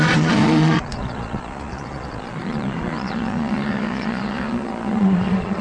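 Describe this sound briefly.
Škoda 130 LR race car's four-cylinder engine driven hard on the circuit, its pitch climbing and stepping as it goes up and down through the gears.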